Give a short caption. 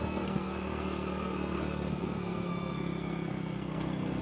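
Honda Astrea Grand motorcycle's small four-stroke single-cylinder engine under way, heard from the rider's seat.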